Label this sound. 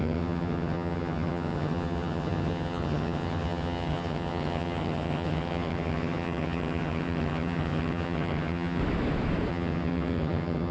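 wind noise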